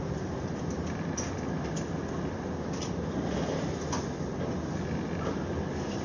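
Steady low room hum with a few sparse, sharp clicks of keyboard keys as a short word and an editor command are typed.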